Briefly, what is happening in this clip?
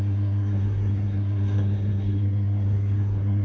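Steady low hum and rumble inside a passenger train carriage under way.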